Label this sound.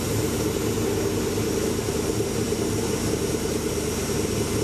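car engine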